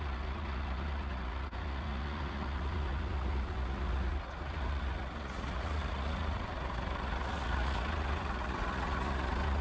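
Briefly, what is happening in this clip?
First-generation Dodge pickup's 12-valve Cummins 5.9-litre inline-six turbo diesel running steadily as the truck creeps over dirt mounds and holes.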